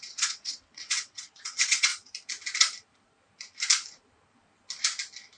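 Rubik's cube being twisted by hand: a run of quick, irregular plastic clicks and scrapes as its layers turn, with a couple of short pauses.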